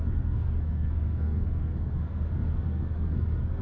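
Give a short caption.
Steady low rumble of a 2023 Kia Sorento Hybrid driving along: road and tyre noise with an even low drone and no changes in pace.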